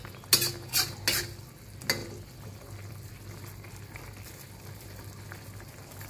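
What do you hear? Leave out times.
Metal spatula scraping and clinking against a stainless steel wok while a saucy tofu stir-fry is stirred, over a steady sizzle.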